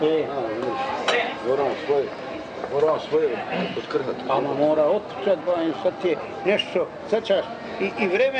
Baščaršija, Sarajevo, Bosnia and Herzegovina - Sarajevo street
September 1996 - Bosnia after war. Recorded on a compact cassette and a big tape recorder !
In the center of Sarajevo and near the Baščaršija, people are happy. Everybody is in streets, drinking mint tea and discussing.
10 September